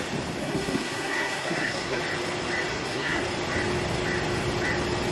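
Steady outdoor background noise, with a low steady hum from about half a second in and a faint high beep repeating about twice a second.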